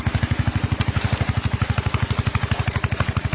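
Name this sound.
engine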